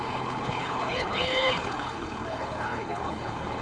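Shouted calls across a football pitch: scattered short voices and one high, drawn-out call about a second in, over a steady low hum.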